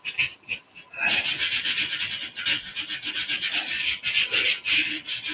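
Sandpaper rubbed by hand over the banjitar's wooden neck in quick back-and-forth strokes, a few scattered strokes at first, then steady and louder from about a second in. The sanding smooths down wood filler and the shallow marks left by a flush-cut saw before staining.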